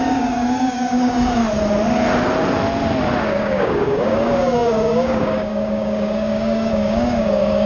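FPV quadcopter's brushless motors and propellers whining, the pitch rising and falling with the throttle, dipping about halfway through and climbing again near the end, with rushing air noise underneath.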